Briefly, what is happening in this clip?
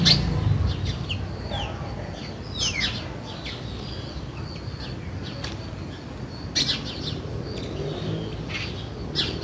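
Green-winged saltator (trinca-ferro) giving short, sharp chirping notes, scattered irregularly and some in quick pairs.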